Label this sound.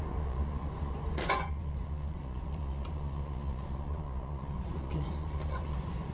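air ratchet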